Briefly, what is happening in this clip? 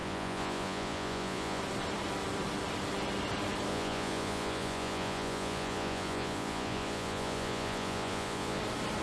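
Electric motor and propeller of an FPV model aircraft, heard through its onboard camera as a steady whine over rushing wind noise.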